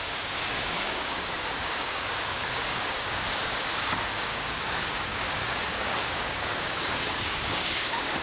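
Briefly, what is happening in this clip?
Strong wind buffeting the microphone over rough, breaking sea waves.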